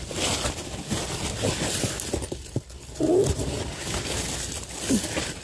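Grass and pumpkin vines rustling and tearing as a pumpkin is pulled from its vine, with a louder burst a little over three seconds in.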